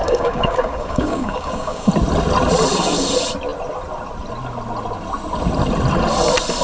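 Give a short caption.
Scuba diver breathing through a regulator underwater.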